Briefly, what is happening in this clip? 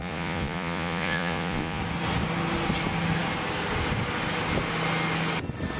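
Engine of a heavy wheeled tractor running steadily under load as it tows a boat on a trailer, a constant low drone over engine noise.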